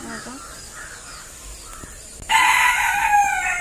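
A rooster crowing once, starting abruptly about two and a half seconds in and falling in pitch as it trails off.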